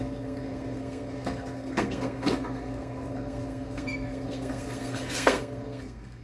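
Touch-tank filter pump humming steadily, with a few clicks and knocks of handling. About five and a half seconds in there is a sharp click and the pump's hum cuts off as the filter is switched off, leaving a lower steady hum.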